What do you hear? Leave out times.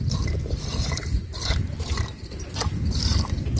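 Cow being milked by hand into a steel pail.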